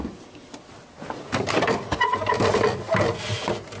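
Refrigerator freezer opened and a hand rummaging inside. There is a click at the start, then a run of clicks, knocks and short squeaks from about one and a half seconds in.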